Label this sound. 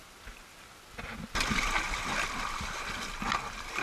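river water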